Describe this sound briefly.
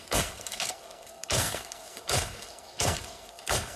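Machete chopping at the base of a bamboo culm.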